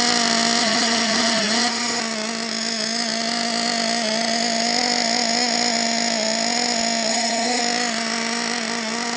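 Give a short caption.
Small nitro RC car engine running at a steady high rev with a slight wobble in pitch.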